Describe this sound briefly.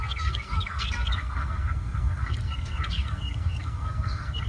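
Several birds chirping and singing.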